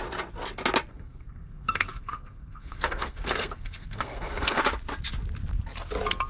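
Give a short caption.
Stone pieces knocking and clinking against concrete blocks as they are dropped and packed into the blocks' hollow cores, with an irregular run of sharp knocks and scrapes.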